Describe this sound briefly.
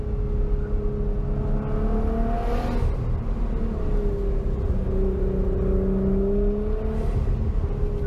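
Nissan GT-R's twin-turbo V6 heard from inside the cabin during spirited driving through tight bends: the engine note climbs under acceleration and drops sharply at gear changes several times, over a constant low road rumble.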